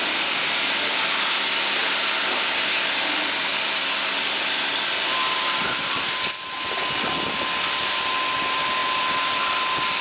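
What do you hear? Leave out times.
Machine tools in a bearing factory running steadily: an even noise with several steady whines.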